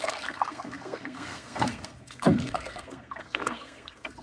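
Canoe paddle strokes through lake water, with water swishing and lapping at the hull; one stroke about two and a half seconds in is the loudest.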